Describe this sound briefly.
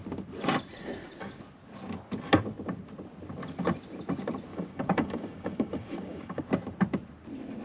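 Irregular knocks, clicks and scraping of parts and tools being handled, with a few sharper raps scattered through.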